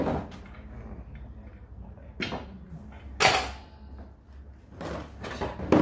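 A hard plastic carry case holding a hydraulic jack being handled: a string of separate clacks and knocks as the case is opened, the jack is set down on the floor and the lid is lifted and moved. The sharpest clack comes about three and a half seconds in.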